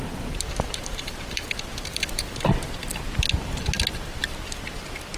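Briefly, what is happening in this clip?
Muffled underwater sound through a waterproof camera housing.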